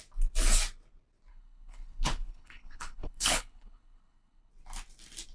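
Panini sticker packet being torn and fumbled open by hand: short bursts of tearing and rustling, the three loudest about a second apart, with softer rustling between them and near the end.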